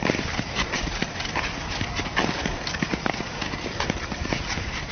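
Nordic skate blades on outdoor ice: a steady hiss of gliding with many short, irregular clicks and knocks from the strides.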